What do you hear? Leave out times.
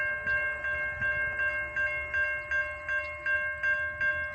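Railroad crossing warning bell ringing in a rapid, steady rhythm as the crossing gates come down.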